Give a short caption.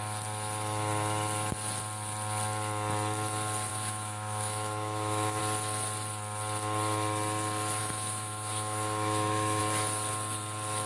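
Backpack brush cutter's small petrol engine running at high speed as it cuts grass.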